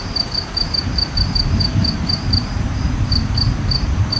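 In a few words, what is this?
cricket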